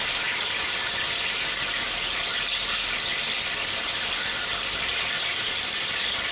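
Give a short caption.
Steady trickling and splashing of running water in a fish tank, an even hiss with small flickers that does not let up.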